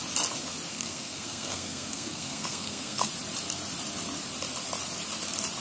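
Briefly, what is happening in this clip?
Steady rushing of a waterfall's water, an even hiss, with a few light clicks and rustles of paper plates and plastic being handled.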